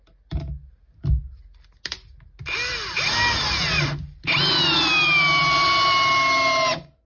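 Parkside Performance PABSP 20-Li C2 20 V brushless cordless drill driver, on its second (high) speed, driving a long wood screw: a short run about two and a half seconds in, then after a brief pause a longer run of about two and a half seconds whose whine drops slightly in pitch under load, stopping abruptly near the end.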